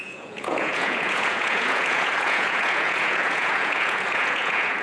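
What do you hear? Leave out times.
Two sharp table tennis ball hits.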